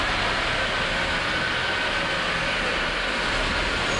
fahrzeuge und schritte in der tiefgarage, mittags
soundmap nrw:
social ambiences, topographic fieldrecordings